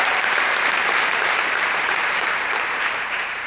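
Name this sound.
applause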